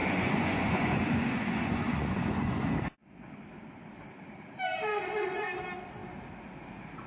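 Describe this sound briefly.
Triple set of CP 2240-series electric multiple units approaching and running through, its wheel and running noise building to a loud, steady rush.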